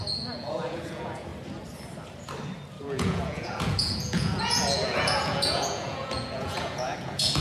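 Basketball being dribbled on a hardwood gym floor, with short high sneaker squeaks and the voices of players and spectators echoing in the hall; it all gets louder about halfway through.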